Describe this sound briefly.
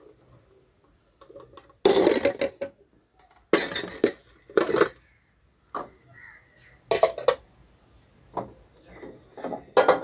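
A steel spoon scraping and clanking against a stainless steel bowl, stirring chopped herbs into a thick paste. The stirring comes in irregular strokes with short pauses between them.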